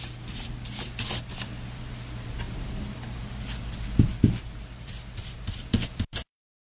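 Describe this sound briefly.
Stiff natural-bristle flat brush dry-brushing paint onto a wooden cutout.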